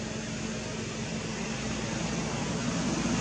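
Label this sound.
vehicle engine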